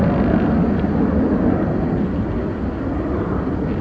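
Boeing 737-800 jet airliner climbing away, its CFM56 turbofan engines a steady rumbling roar that slowly fades as it recedes.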